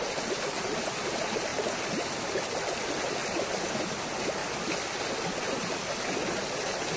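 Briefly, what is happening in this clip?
Shallow stream rushing steadily over flat rock.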